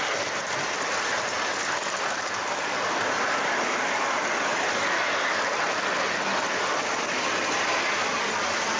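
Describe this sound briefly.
Metal model train wagons rolling over model railway track, heard close up from the flat car at the tail of the train: a steady, dense metallic rattling clatter of wheels on rails and rail joints.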